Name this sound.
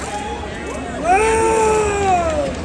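human voice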